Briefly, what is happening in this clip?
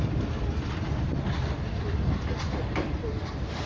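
Passenger train coaches rolling past on departure: a steady low rumble of wheels on track.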